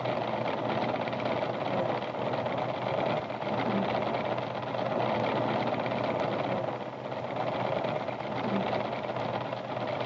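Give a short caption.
A steady mechanical running noise that holds at a fairly even level throughout, without clear pauses.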